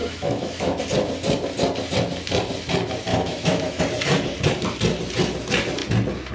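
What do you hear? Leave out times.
Scissors cutting through a large sheet of pattern paper.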